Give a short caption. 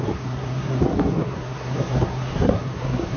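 Wind buffeting the microphone in irregular gusts, over the steady low hum of a boat's motor.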